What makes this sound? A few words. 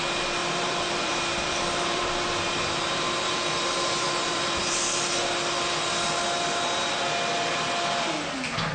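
vacuum cleaner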